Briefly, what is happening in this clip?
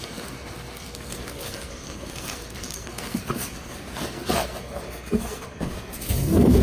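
Packaging being handled around a floorstanding speaker.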